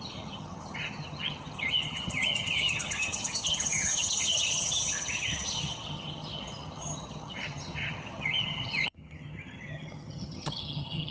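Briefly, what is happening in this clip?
Many small birds chirping and calling at once in a dense, high-pitched chorus.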